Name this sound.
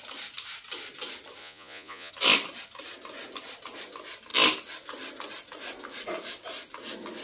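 aerosol spray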